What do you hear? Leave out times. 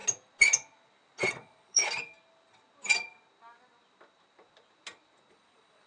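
Sharp metallic clinks and ticks from a screwdriver working at the steel side plate and adjustment screws of an AL-KO 380 HM Soft Touch reel mower, some ringing briefly.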